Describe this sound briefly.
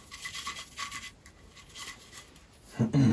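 Paintbrush scrubbing and mixing acrylic paint on a palette: a faint bristly rubbing in repeated stretches with short pauses between them.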